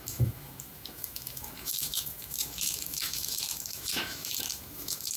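Thin plastic piping bag crinkling and crackling as hands squeeze and pull it apart, in quick irregular crackles from about one and a half seconds in. A soft low thump comes earlier, under half a second in.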